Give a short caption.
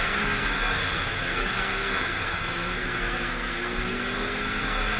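Snowmobile engine running under way on a snow trail.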